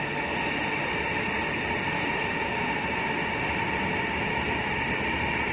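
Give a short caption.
CR400AF Fuxing high-speed electric train pulling out of a station platform: a steady whine and rumble of the train as it starts to move.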